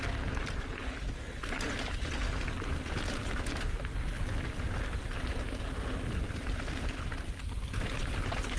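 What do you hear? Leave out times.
Mountain bike ridden fast down a rough enduro trail: a constant deep rumble of wind on an action camera's microphone, with the rattle of the bike and tyres over dirt and rocks, broken by many short knocks.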